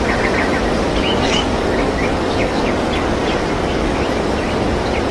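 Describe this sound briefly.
Outdoor field ambience.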